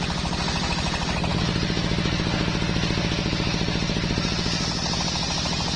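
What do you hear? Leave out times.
Large belt-driven circular saw bench ripping teak logs into planks, its drive running steadily.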